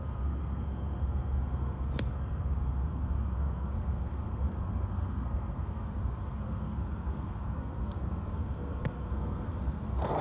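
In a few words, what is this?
golf club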